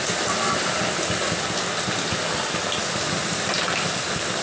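Thattu vadai, flat rice-flour crackers, deep-frying in hot oil in an aluminium kadai: a steady bubbling sizzle with fine crackles. The crackers have puffed up and float at the top as they cook. A few light clicks come about two thirds of the way in and near the end.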